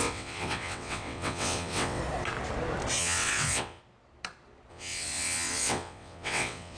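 Magic Saw scraping across a glazed ceramic tile in two raspy strokes, the first about three seconds in and louder, the second a second later and softer, with light clicks and taps from handling the tile.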